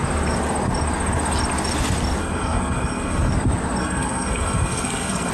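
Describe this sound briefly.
Crickets chirping steadily.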